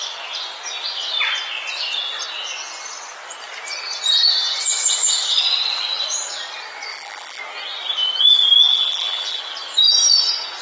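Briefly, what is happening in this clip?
Wild birds chirping and calling in short bursts of high notes over a light background hiss.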